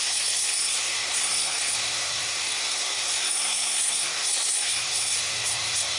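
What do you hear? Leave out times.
Hitachi angle grinder with a cut-off disc running at speed and cutting through a white ceramic thermocouple protection tube. A steady motor whine sits under a gritty grinding hiss that rises and falls as the disc works through the tube.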